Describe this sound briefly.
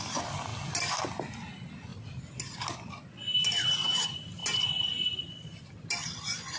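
Metal spatula scraping and clinking against a steel kadai, stir-frying spinach and vegetables, with a light sizzle.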